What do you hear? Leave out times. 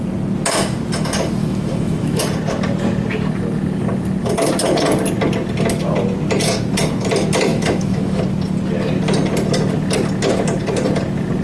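Small metal clicks and taps as a brass thermostat and its panel nut are handled and fitted through a mounting bracket inside a steel electrical enclosure.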